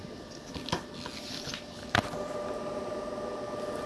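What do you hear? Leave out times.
Plastic clicks and knocks of a flexible endoscope being handled and its connector plugged into the light source unit.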